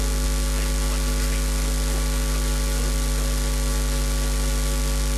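Loud, steady electrical hum and hiss: a deep drone with several fixed tones above it and an even hiss over it, cutting off suddenly near the end.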